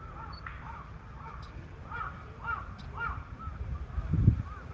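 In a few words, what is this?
crow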